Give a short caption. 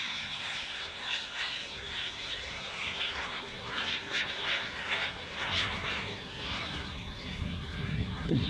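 JetCat P20SX miniature turbine of a model jet whining high as the plane flies past.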